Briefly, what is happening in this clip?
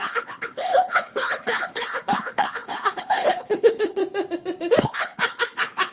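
Girls laughing hard in a continuous run of quick, high-pitched 'ha' bursts.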